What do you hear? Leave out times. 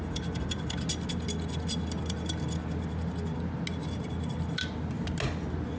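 Light, irregular clicking and scraping as a piece is worked off a small trinket canister.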